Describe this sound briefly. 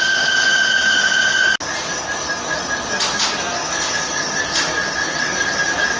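Milling-machine spindle cutting the valve seats of an Isuzu 4BD1 diesel cylinder head, the cutter giving off a steady high-pitched whine against the metal.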